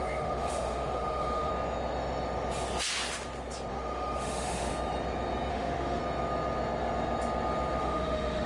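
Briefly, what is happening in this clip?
NJ Transit diesel push-pull commuter train, led by a PL42AC locomotive, rolling close past a station platform: a steady loud rumble of wheels and engine.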